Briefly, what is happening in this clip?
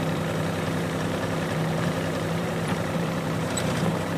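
Yuchai YC15-7 mini excavator's diesel engine running steadily while the arm and bucket dig, with a few short knocks.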